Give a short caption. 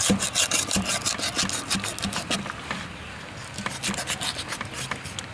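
Cleaver scraping the rough skin of a stingray on a wooden chopping block.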